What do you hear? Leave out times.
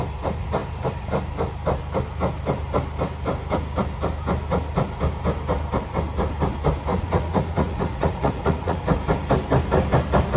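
Steam locomotive approaching on the adjacent track, working with rapid, even exhaust chuffs.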